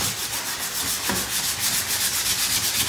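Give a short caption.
Sheet of 100-grit sandpaper rubbed by hand over a plastic wheelie bin in quick, even back-and-forth strokes, scratching the plastic rough to cut its oily coating.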